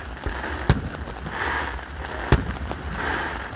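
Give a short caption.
Fireworks display.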